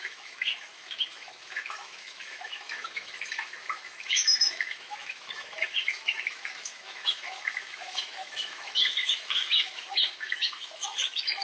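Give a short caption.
A flock of European goldfinches twittering with many short, overlapping high calls, along with water splashing as they bathe in a shallow bath.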